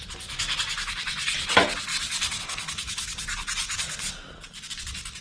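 Quick back-and-forth strokes of 1200-grit wet-and-dry sandpaper rubbed by hand along a hardened steel kiridashi blade, sanding out surface marks. The strokes pause briefly near the end, and one short falling squeak comes about one and a half seconds in.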